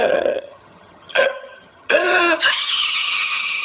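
A man crying in short, gulping sobs with wavering pitch, followed by a steady hiss-like noise from about two and a half seconds in.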